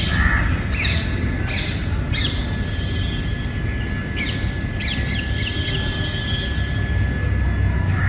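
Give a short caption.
Crows cawing a few times.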